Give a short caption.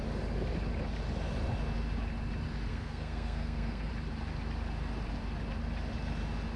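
Tiller-steered outboard motor of a small rigid inflatable boat running steadily under way, with wind buffeting the microphone and water slapping the hull.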